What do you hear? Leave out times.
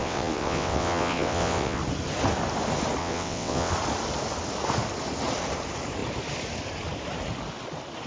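Wind rushing over the microphone and water spraying along the hull of a fishing boat under way at speed, a loud steady rush.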